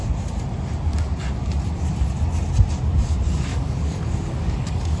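A knife slicing through a thick prickly pear cactus pad, with faint crisp scraping and cutting sounds as the blade fillets off the green outer skin, over a low steady rumble.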